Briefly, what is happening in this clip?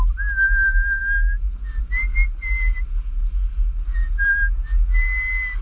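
A person whistling a tune, short held notes stepping up and down with quick trills, over a steady low wind rumble on the microphone from riding along.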